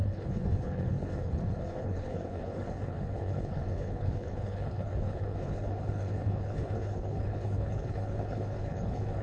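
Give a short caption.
Honda Monkey's single-cylinder engine pulling away and accelerating.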